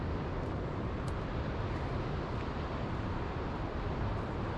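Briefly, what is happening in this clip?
Steady outdoor rushing noise, heaviest in the low end.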